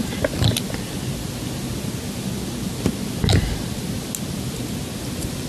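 Mostly quiet room tone with a few faint clicks and taps from plastic model-kit parts being squeezed together in the fingers, the loudest click about three and a half seconds in, followed by a sharp tick about a second later.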